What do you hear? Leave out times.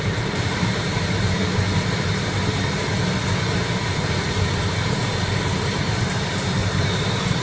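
Steady, even rushing of running water in a bathtub or shower.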